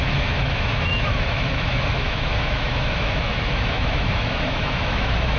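Steady street noise in heavy rain: an even hiss of rain and tyres on wet roads over a low rumble of traffic.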